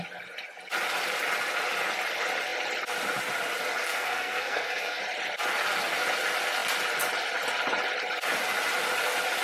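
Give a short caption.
Pasta boiling in a pan on a gas stove: a steady watery hiss.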